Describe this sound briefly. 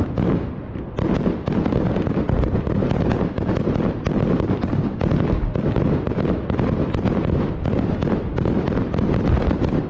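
Fireworks display: a dense, unbroken barrage of aerial shell bursts going off in rapid succession.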